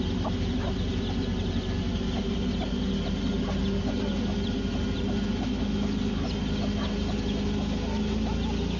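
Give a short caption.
A brood of chicks peeping.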